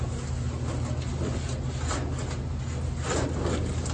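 A cloth rag wiping rust remover off the bare steel underside of a 1960 Cadillac hood: a few soft rubbing strokes, the clearest about three seconds in, over a steady low hum.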